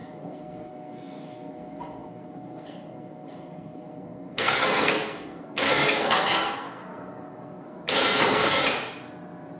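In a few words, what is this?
winch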